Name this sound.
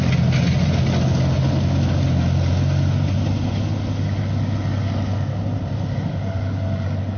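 armoured vehicle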